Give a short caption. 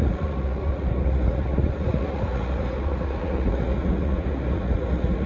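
Ro-ro passenger ferry Ben-my-Chree manoeuvring close by.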